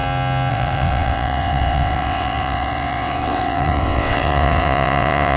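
Smoke machine's small air pump running with a steady electric hum as it pushes smoke into the engine during a smoke test for a vacuum leak, with a few faint handling sounds about halfway.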